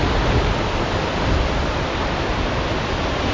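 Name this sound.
ocean waves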